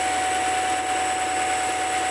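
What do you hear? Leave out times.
Passenger train standing at the platform with its machinery running.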